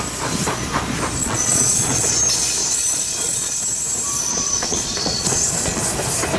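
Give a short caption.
Canadian National 89's Pennsylvania Railroad three-chime steam whistle blowing a long chord.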